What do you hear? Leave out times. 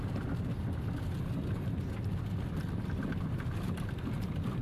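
Car driving on an unpaved gravel road, heard from inside the cabin: a steady low rumble of tyres on loose gravel and the engine, with a light crackle of stones under the wheels.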